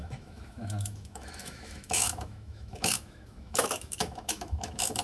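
Screwdriver tightening a stainless hose clamp on a bilge-pump hose: a run of irregular clicks and short scrapes of metal on metal.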